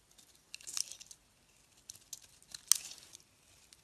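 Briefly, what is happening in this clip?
A snap-off utility knife blade cutting shavings from a bar of soap.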